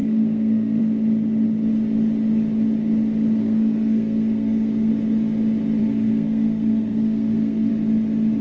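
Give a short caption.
Boeing 747-200's jet engines and rushing air heard inside the passenger cabin during the climb after takeoff: a loud, steady drone with a strong low hum that holds an even pitch.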